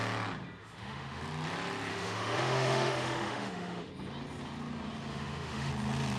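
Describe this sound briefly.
Monster truck engine revving hard on a timed qualifying run, its pitch climbing and dropping repeatedly as the throttle opens and closes.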